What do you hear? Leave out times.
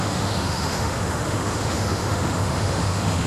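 Background ambience: short, faint, high chirps from small birds several times.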